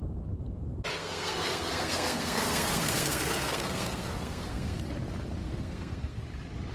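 A propeller warbird's piston engine passing low and loud, its note falling steadily in pitch as it goes by. The sound starts suddenly about a second in.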